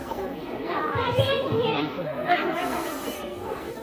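A crowd of young schoolchildren talking and calling out all at once, a steady hubbub of many overlapping voices.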